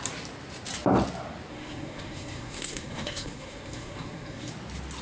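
A single sharp clink of dishware about a second in, from a small ceramic bowl of salt being handled and set down beside a stainless steel pot, followed by a few faint light clicks.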